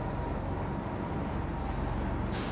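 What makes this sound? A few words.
bus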